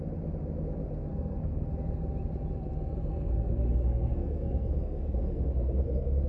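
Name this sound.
sports car engine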